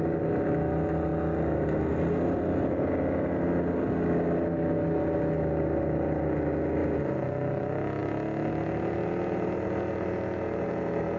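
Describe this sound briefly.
Two-wheel-drive pickup trucks chained together in a tug of war, their engines held at full throttle under heavy load as the rear tyres spin in the dirt. The engine note holds steady.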